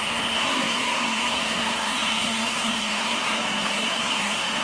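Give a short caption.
CNC router running steadily between cuts, its spindle motor and coolant spray giving an even hum with a few steady tones over a hiss, with no cutting into the brass.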